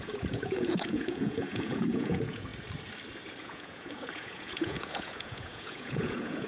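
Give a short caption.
Underwater sound from a submerged camera: low, irregular gurgling and bubbling of moving water, with two very brief dropouts.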